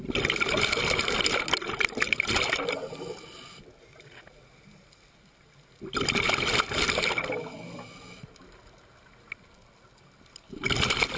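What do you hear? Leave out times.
Scuba regulator exhaust underwater.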